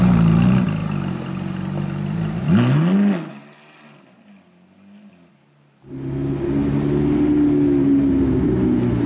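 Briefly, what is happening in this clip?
Supercar V8 engines running at low speed in street traffic.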